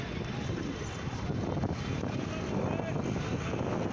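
Heavy tractor engines running in a steady loud drone, with people's voices over them.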